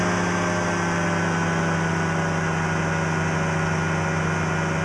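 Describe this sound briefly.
Powered parachute's engine and propeller droning steadily in flight.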